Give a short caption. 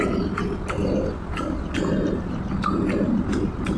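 Close-up chewing and wet lip-smacking as a person eats pork and rice.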